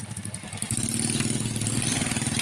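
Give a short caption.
Small motorcycle engine running as the bike moves off.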